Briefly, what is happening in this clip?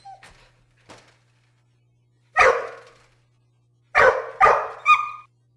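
Border collie barking: three quick barks.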